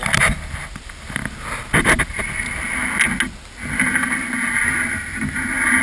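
A steel framing square knocking and clacking on a wooden 2x12 plank as it is set in place, the loudest knock about two seconds in. Then a steady scratching as a pencil draws a line along the square's edge.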